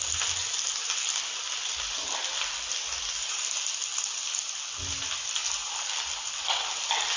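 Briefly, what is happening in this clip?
Cut okra frying in oil in a nonstick pan: a steady sizzle with scattered small pops.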